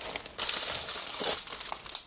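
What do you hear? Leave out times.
Rustling and crinkling of a stiff, rolled diamond-painting canvas being handled and rolled back up, in irregular crackly strokes.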